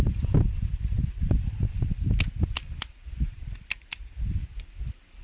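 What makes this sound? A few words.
fish splash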